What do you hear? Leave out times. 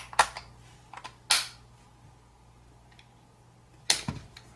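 Sharp plastic clicks and snaps as a 10-round Ruger magazine is seated into, and handled in, the polymer magwell of a USFA Zip .22 LR pistol.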